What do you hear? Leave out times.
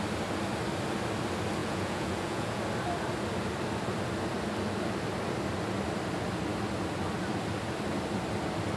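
A steady, even rushing noise that holds at one level throughout, with no distinct events.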